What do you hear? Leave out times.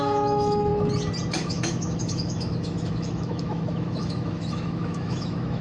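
CC 201 diesel-electric locomotive running steadily.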